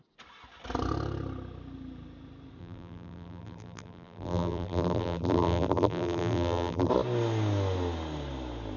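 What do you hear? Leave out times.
Audi S3 8V's turbocharged four-cylinder, heard through an Armytrix valved exhaust with the valves closed.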